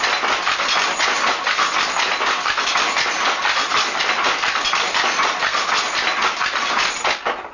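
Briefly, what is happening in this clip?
Hattersley single-width loom weaving Harris tweed, treadle-driven: a fast, steady clatter of shuttle and beater.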